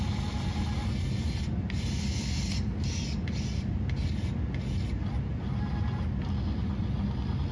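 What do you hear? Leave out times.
Small electric motors of a remote-control CAT 297D2 skid steer driving its post-hole auger attachment and lifting or lowering the arm. There is a steady low hum.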